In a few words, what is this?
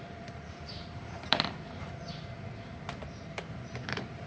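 clicks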